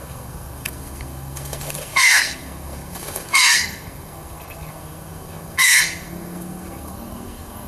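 Australian magpie calling: three short, harsh calls a second or two apart, each falling in pitch.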